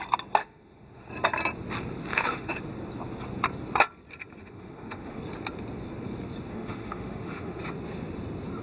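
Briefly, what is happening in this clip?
Clinks, clicks and scrapes of thin sheet metal and brass fittings as a British Army No. 7 cooker is handled and its tin case folded shut.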